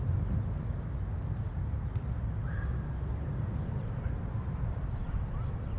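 Outdoor background: a steady low rumble with a few faint bird calls, the clearest one about three seconds in.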